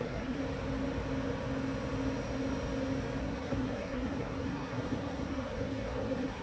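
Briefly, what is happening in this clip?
A train running, a steady rumble with a few held humming tones over it.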